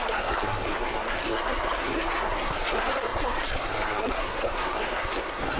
(Bothnian) Sea sounds on rocks.
5 May 2011, ~10:00